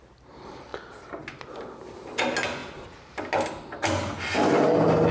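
Crosscut fence on the sliding table of a Hammer B3 combination machine being handled: a few clicks and knocks, then a sliding rub lasting about a second and a half, ending in a sharp click near the end.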